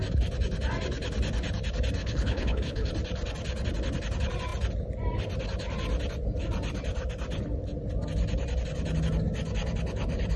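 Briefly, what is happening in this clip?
Sharpie permanent marker tip rubbing on paper in short strokes as black areas are filled in, faint, with a couple of sharp taps.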